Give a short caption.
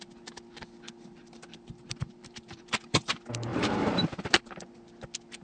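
Uncapping fork scratching the wax cappings off a capped honeycomb frame: faint, irregular ticks and scrapes.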